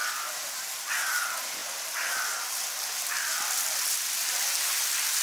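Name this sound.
crow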